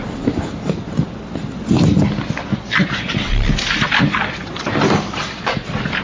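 Irregular rustling and rubbing handling noises close to a handheld microphone as papers and presentation boards are shuffled, coming in short bursts about a second apart.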